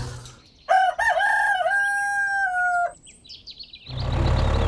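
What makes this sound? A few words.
rooster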